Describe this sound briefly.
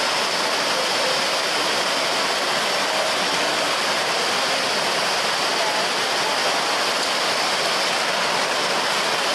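Stream water running over rocks: a steady, even rush.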